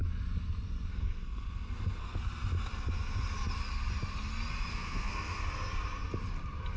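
A 4x4 driving slowly off-road: steady engine and drivetrain rumble with frequent knocks and thumps from the rough ground. A higher whine swells and fades in the middle.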